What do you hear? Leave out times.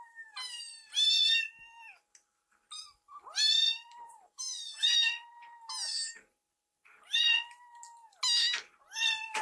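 Young kitten meows.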